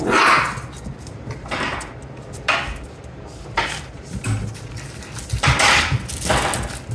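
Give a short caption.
Six-week-old Australian Shepherd puppy playing with toys on a wooden floor: scuffling and light knocks.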